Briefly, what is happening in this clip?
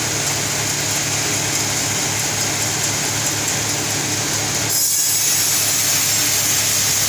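Band sawmill running and sawing a large albasia log: a steady machine drone.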